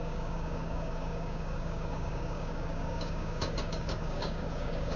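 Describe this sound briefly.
Gas wok burner running steadily under a wok, with a metal wok ladle clanking and scraping against the pan at intervals as vegetables and noodles are stir-fried.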